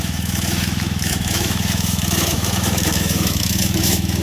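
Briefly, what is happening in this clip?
Walk-behind cultivator's small engine running steadily while its brush-cutter-type attachment cuts through standing corn stalks.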